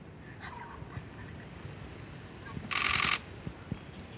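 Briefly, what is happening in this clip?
Camera shutter firing in bursts of continuous shooting: about a dozen bursts of varying length.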